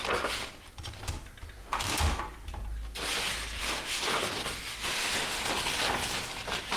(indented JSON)
{
  "title": "Mladinska, Maribor, Slovenia - several meters long paper with typed words",
  "date": "2013-06-05 09:26:00",
  "description": "pulling paper with 18 textual fragments out of typewriter\npart of ”Sitting by the window, on a white chair. Karl Liebknecht Straße 11, Berlin”\nroom, sounds of paper",
  "latitude": "46.56",
  "longitude": "15.65",
  "altitude": "285",
  "timezone": "Europe/Ljubljana"
}